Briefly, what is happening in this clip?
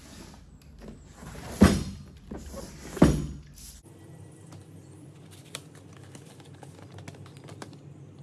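A cardboard box being handled and opened.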